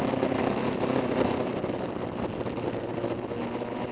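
Motorcycle engine running at cruising speed with steady wind and road rush. The engine note shifts in pitch near the end.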